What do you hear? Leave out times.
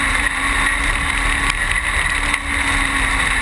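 Dwarf race car's engine heard on board at racing speed on a dirt oval.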